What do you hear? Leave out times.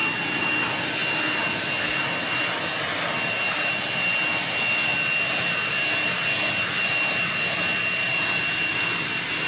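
Hoover Jovis battery-powered handheld vacuum cleaner, switched on after a few faint clicks, its motor whine rising quickly to a steady high pitch. It runs steadily through a stairs cleaning test.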